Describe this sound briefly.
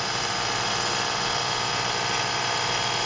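Milling machine spindle running at about 1,000 RPM while a solid-carbide fine-pitch roughing (corn cob) end mill takes light cuts along a metal workpiece.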